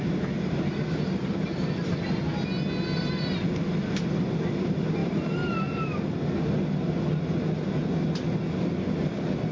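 Steady, loud cabin noise inside a Boeing 737-800 taxiing after landing, its CFM56-7 engines running at low thrust, with faint passenger voices now and then.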